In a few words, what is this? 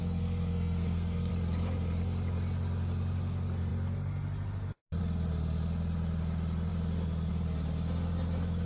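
diesel engine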